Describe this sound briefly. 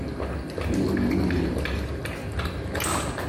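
Baby macaques sucking milk from baby bottles: small wet clicks and slurps.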